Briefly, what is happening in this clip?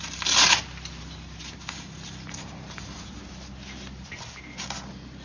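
Hook-and-loop (Velcro) strap of a horse's standing wrap being peeled and pressed down, with rustling of the wrap fabric.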